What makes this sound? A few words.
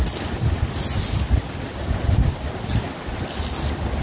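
wind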